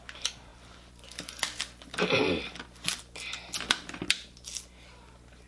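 Snow crab leg shells being cracked and snapped apart by hand, a scattered series of sharp clicks and crunches as the meat is pulled out.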